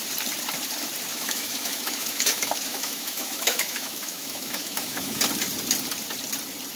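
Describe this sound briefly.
Hail falling hard onto concrete pavement: a steady rushing noise with many sharp clicks of single hailstones striking and bouncing throughout.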